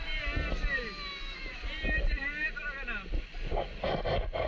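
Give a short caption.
People's voices talking and calling over small sea waves washing in the shallows, with wind buffeting the microphone.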